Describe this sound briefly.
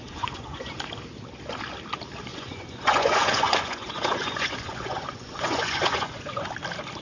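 Water splashing and sloshing in a few short bursts.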